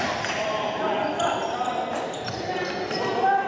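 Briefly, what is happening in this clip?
Basketball game sounds in a gym: a ball bouncing on the hardwood and sneakers squeaking in short, high-pitched chirps, with players' voices, all echoing in the large hall.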